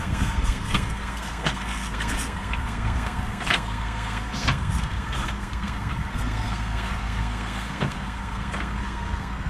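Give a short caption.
Diesel engine of a Caterpillar backhoe loader running steadily while its bucket digs into an earth bank.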